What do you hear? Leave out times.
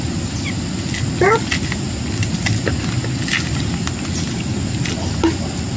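Dried corn being shelled by hand: kernels rubbed off the cobs, clicking and pattering into a plastic basket. A few short high calls, each a quick pitch sweep, come through now and then.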